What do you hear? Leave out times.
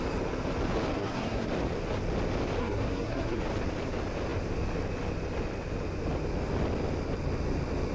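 Motorcycle riding at steady road speed, heard from the rider's helmet: the engine runs under load, its pitch drifting up and down a little through the bends, under heavy wind rush on the microphone.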